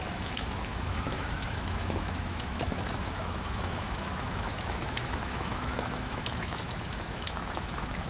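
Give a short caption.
Steady patter of water drops falling after a hailstorm, with many small ticks of single drops. A faint siren wails slowly up and down several times over it.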